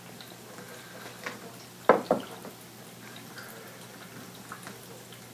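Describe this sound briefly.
A cat lapping water from a drinking glass: faint wet laps and small drips.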